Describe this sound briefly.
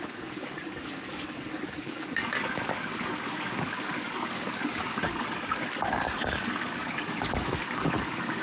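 Water trickling steadily from a pipe into a small rocky pool.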